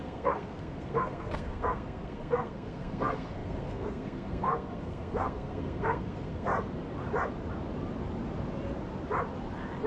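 A dog barking over and over, about three barks every two seconds, stopping for a second or two past the middle and then going on again, over the steady noise of ocean surf.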